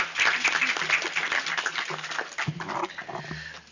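Audience applauding in a large conference hall, the clapping thinning out and dying away near the end.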